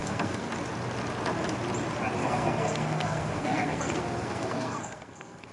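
Indistinct chatter of people over a steady outdoor background, with scattered clicks and a few short high-pitched chirps. The background drops to a much quieter level about four and a half seconds in.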